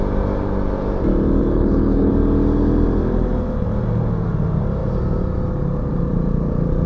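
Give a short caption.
Motorcycle engine running at speed, with a rush of wind and road noise.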